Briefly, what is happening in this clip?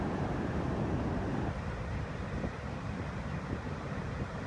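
River water pouring heavily over a stepped waterfall in spate and churning in the pool below.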